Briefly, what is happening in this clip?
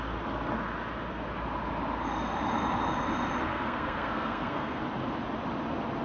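An old motor tramcar runs along street rails.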